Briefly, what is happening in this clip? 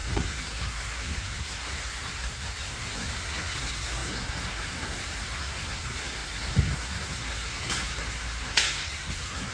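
Water dripping and pattering from a soaked, rolled area rug onto a plastic grated drain floor.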